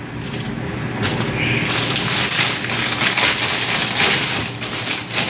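Clear plastic clothing bags crinkling and rustling as they are handled, starting about one and a half seconds in and going on in a busy run of crackles.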